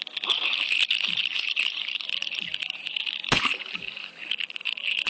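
Clicking and rattling over a steady high hiss, picked up through the housing of a GoFish underwater camera on a fishing rig as it is cast and sinks, with one sharp click about two thirds of the way in. The hiss cuts off shortly before the end.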